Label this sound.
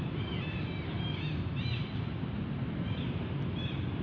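bird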